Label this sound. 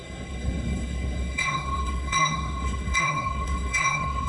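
train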